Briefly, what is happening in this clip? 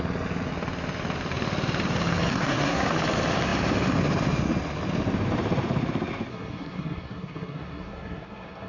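US Navy helicopter flying past overhead, its rotor and engine noise swelling and easing as it passes.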